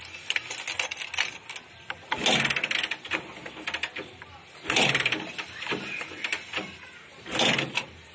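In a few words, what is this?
motorcycle kick-start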